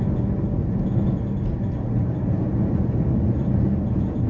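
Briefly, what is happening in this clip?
Gotha T57 tram running along the line, heard from on board: a steady rumble of wheels on rails with motor hum.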